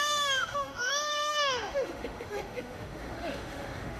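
Baby girl crying just after having her ears pierced: two long, rising-and-falling wails, the second ending about two seconds in, after which the crying stops.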